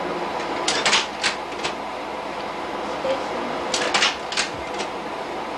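Slide projector changing slides: two short clusters of mechanical clicks and clunks, about a second in and again about four seconds in, over a steady low hiss.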